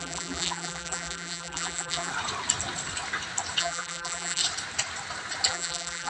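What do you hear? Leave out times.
Steady rain falling in a thunderstorm, a soft hiss with many small drops ticking irregularly.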